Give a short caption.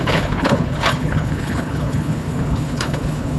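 Kubota mini excavator's diesel engine running steadily while it hoists a mud-caked grate on a chain.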